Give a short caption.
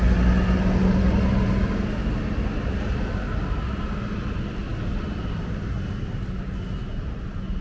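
City street traffic.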